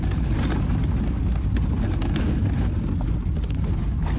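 1999 Chevy Tracker driving along a gravel dirt track: a loud, steady low rumble of engine, tyres and wind buffeting a camera mounted on the hood.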